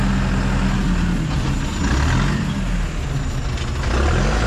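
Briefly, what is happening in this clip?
LKT forestry skidder's diesel engine running steadily.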